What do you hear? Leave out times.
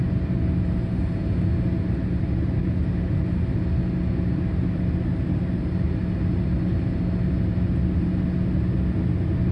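Steady in-flight cabin noise of a Boeing 787-8 airliner: a continuous low rumble of engines and airflow with a steady low hum, heard from inside the passenger cabin.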